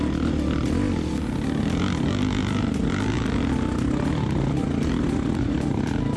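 Honda CRF250F's single-cylinder four-stroke engine running steadily while the bike is ridden along the trail, with short knocks now and then.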